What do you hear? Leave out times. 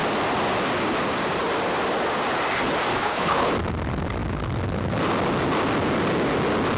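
Freefall wind rushing over the camera's microphone, a steady dense rush of noise.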